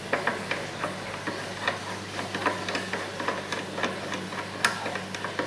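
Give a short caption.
Light, irregular clicks and taps from hands handling a clear plastic air tube against the metal arm of a scroll saw.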